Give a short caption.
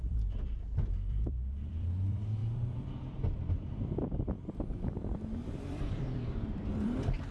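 Nissan R32 Skyline GTS-t drift car heard from inside the cabin, its engine revving up and down through a drift run with tyres squealing and skidding.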